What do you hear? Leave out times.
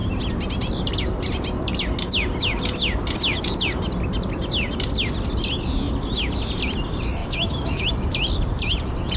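Many small birds chirping and tweeting in quick, dense runs of short calls, busiest in a few bursts.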